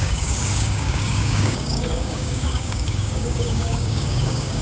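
Crickets chirping in a fast, even trill, over a low rumble on the microphone.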